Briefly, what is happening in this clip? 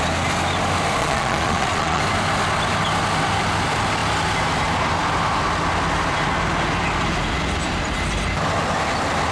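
Heavy diesel construction machinery running steadily at a worksite.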